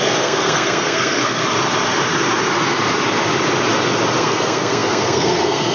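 CO2 fire extinguisher discharging into a cloth bag: a loud, steady hiss that starts abruptly a moment in. The expanding carbon dioxide is freezing into dry ice snow inside the bag.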